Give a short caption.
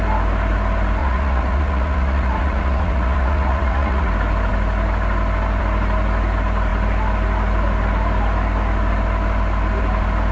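A steady, unchanging low machine hum with a few faint steady tones above it.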